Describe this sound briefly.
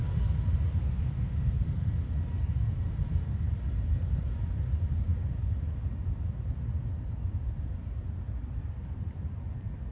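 Boeing 737 MAX 8's jet engines running at full takeoff power.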